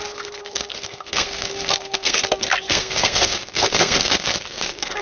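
Muddy water and gravel sloshing and splashing as a bucket of dredged creek material is poured into a plastic gold pan in shallow creek water, with many small irregular splashes and clicks that get busier after about a second and a half.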